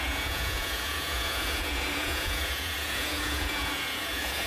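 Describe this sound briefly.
Electric hand mixer with dough hooks kneading bread dough: a steady motor whine that wavers in pitch as the hooks work through the dough.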